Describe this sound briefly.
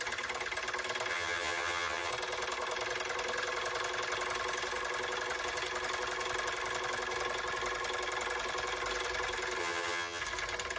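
Restored Doll & Co toy live-steam engine running at speed, a rapid even beat of exhaust chuffs and mechanical clatter.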